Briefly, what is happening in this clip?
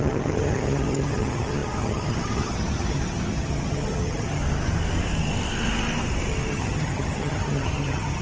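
Steady noise of traffic on a busy seafront road mixed with surf breaking on the beach.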